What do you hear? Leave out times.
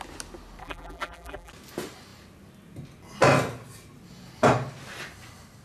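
Heavy steel parts, a cast-iron cylinder head and brake discs, set down and shifted on a steel frame: a string of irregular clanks and knocks.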